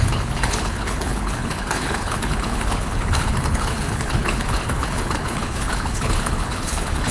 Vila de Gràcia, Barcelona, Barcelona, España - RAIN03112014BCN 03
Raw recording of rain.
Barcelona, Barcelona, Spain, 3 November 2014